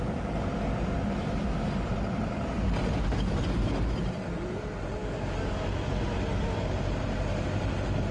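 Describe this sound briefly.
Engine and road noise inside a moving bus.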